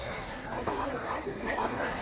Lane, Section, Sānhé Rd, Sanzhong District - Traditional markets
New Taipei City, Taiwan